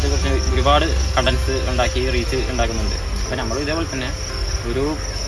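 A person talking, with a steady high-pitched tone and a low hum running underneath.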